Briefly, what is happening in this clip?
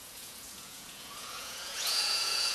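2S brushless motor of an RC truck revving up again and again in place, its whine rising in pitch on each burst of throttle.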